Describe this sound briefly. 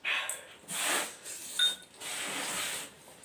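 A person slurping spicy instant noodles in a series of noisy sucks, the later ones longer and louder, with breathing and chewing between.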